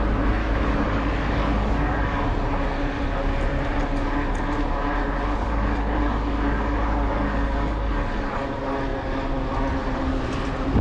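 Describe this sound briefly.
Steady droning hum with a noisy rush and heavy low wind rumble on the microphone, from riding a bicycle along a path.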